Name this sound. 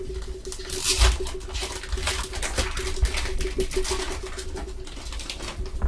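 card pack wrapper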